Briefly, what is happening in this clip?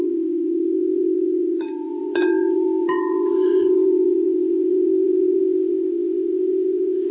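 Frosted crystal singing bowls struck with a soft ball-headed mallet, each strike ringing on as a long, steady low hum that pulses slowly.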